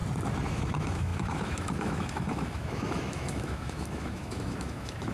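Hoofbeats of a buckskin gelding loping under a rider on loose arena dirt: a quick, uneven run of dull thuds.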